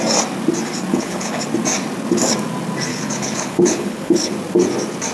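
Marker pen writing on a whiteboard: faint, short strokes and light taps as letters are drawn, growing more distinct in the second half.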